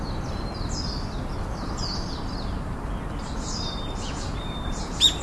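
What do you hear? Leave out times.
Small birds chirping and calling.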